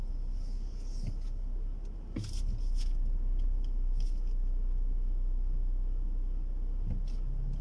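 Low rumble of engine and road noise heard inside a moving car's cabin, growing louder about two and a half seconds in and easing off near the end, with a few light knocks.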